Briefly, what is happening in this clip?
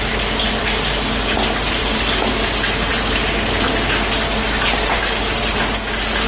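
A steady rushing hiss, with a few faint crisp clicks of a kitchen knife cutting through a green bell pepper held in the hand.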